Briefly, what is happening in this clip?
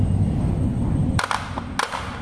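A plastic toy garbage truck being handled: its dump bin and plastic parts clicking and knocking, with marbles rattling about inside it in a few longer clatters.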